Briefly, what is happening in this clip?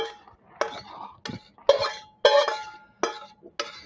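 Spatula knocking and scraping against a metal wok as chutney is scraped out into a steel bowl.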